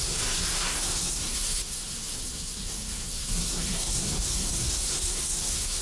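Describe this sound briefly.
A Norfolk Southern freight train's air brakes in an emergency application: a loud, steady hiss of air venting from the brake line, which the railfan puts down to a broken air hose between cars.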